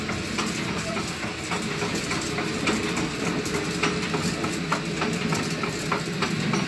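Wind-driven millstones grinding grain: a steady low rumble with rapid, irregular clicking as the damsel shakes the wooden feed shoe under the hopper.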